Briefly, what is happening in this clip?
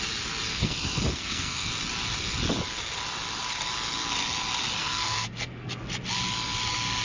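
Stihl hedge trimmer running as it cuts back an overgrown bush.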